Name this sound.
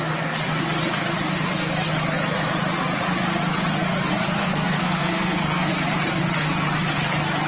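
vehicle engine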